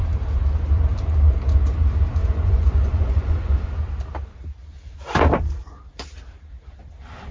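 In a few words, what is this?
wooden planks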